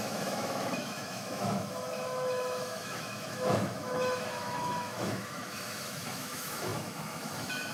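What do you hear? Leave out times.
Steam locomotive No. 745 moving slowly at close range, hissing steam, with a few heavy knocks along the way.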